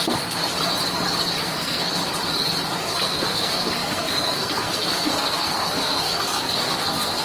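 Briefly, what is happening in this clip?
Insects chirring steadily at a high pitch.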